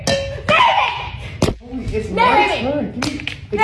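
Excited voices of a young man and woman, with a few sharp claps or smacks.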